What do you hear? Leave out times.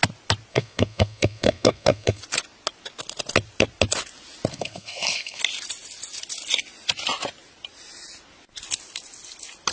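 A metal rod picking and tapping at stony soil.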